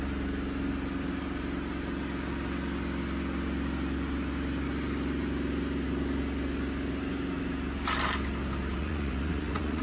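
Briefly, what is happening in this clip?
Steady low mechanical hum, with a few short, sharp clicks now and then.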